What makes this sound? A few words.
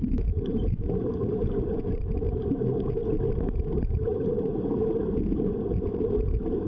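underwater water noise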